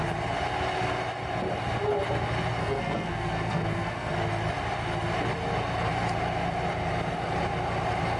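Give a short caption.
Bobcat 873F skid steer's Kubota four-cylinder turbo diesel running continuously, with a steady whine over the engine note.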